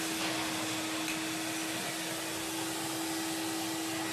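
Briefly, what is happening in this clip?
Hoover Aquamaster S4470 wet-and-dry canister vacuum switched on and running steadily: an even rush of motor and airflow with a constant hum.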